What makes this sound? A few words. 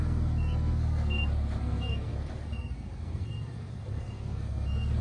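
construction machinery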